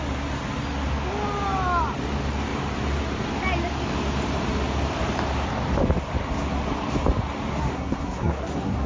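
Steady low hum and rushing air of a large drum fan running. A brief high voice comes about one and a half seconds in, and a few sharp knocks sound between five and a half and eight and a half seconds in.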